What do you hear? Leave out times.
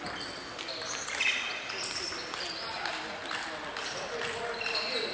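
Table tennis balls clicking off bats and table, in quick irregular runs of ticks during rallies with gaps between points, ringing in a large sports hall. Voices carry in the hall.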